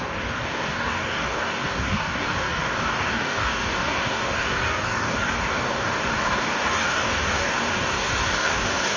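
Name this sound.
jet airliner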